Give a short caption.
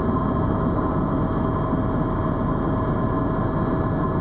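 Eurocopter EC130 EcoStar helicopter in flight, heard from inside the cabin: a steady rush of rotor and engine noise with a high turbine whine.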